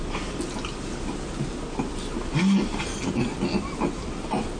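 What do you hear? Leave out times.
Eating sounds: a fork clicking and scraping on a china plate while macaroni salad is scooped.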